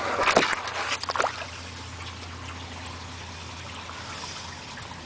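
A turtle slipping off the pond's edge into the water, with a splash lasting about a second and a half. Then gentle water trickling over a steady low hum.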